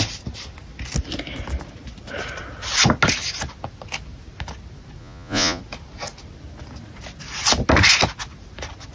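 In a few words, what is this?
paper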